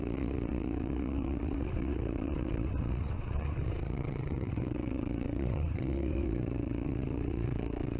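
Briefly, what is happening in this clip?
Dirt bike engine running hard close to the microphone.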